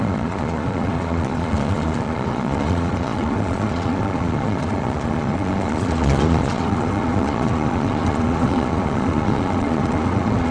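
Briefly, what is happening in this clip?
The Caterpillar C13 ACERT straight-six diesel of a 2007 MCI D4500CL coach running steadily, heard from inside the bus while under way.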